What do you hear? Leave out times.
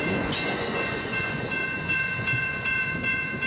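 Amtrak passenger train passing behind a GE P42 Genesis diesel.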